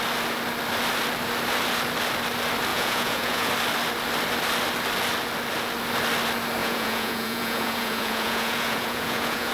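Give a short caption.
Beta 1400 model plane in flight, recorded onboard.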